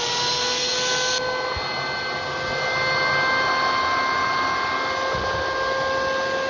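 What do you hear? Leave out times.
Electric hand planer (Gaocheng GC-H82P) running on test after its armature replacement: the motor whine rises quickly to full speed, holds steady.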